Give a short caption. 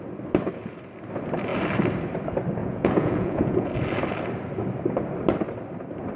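Fireworks going off.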